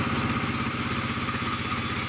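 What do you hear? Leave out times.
Engine-driven sawmill band saw running steadily, its blade ripping through albasia timber.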